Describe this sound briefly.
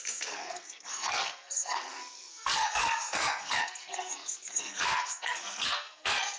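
A dog barking at a rooster it is fighting.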